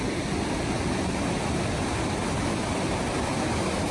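East Inlet, a mountain creek, rushing steadily in whitewater over rocks and fallen logs.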